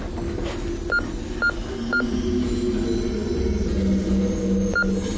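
Telephone answering machine beeping: three short identical high beeps about half a second apart, then about three seconds later two more near the end, over a faint low hum.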